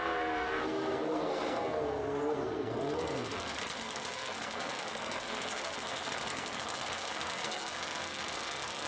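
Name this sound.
motorcycle engine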